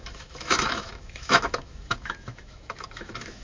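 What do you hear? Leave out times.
Ball-headed Allen key turning a differential drain plug out by hand: scattered light metallic clicks and clinks.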